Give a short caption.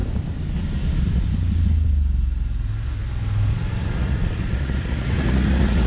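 Wind buffeting the microphone on a moving BMW F850GS motorcycle, a steady rushing rumble.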